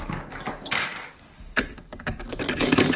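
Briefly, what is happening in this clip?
Hands fitting a diesel heater's small fuel pump and its rubber mount into place inside a plastic case: a run of small clicks and taps with rustling of rubber, plastic and wiring.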